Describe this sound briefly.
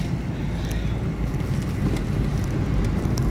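A motor vehicle on the road: a steady low engine drone over road noise, the engine note shifting slightly now and then.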